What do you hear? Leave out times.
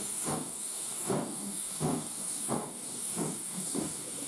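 Steam tank engine Fenchurch, an LB&SCR A1 'Terrier' 0-6-0T, pulling away.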